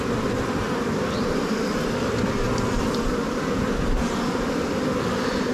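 Honeybees buzzing around an open hive, a steady hum.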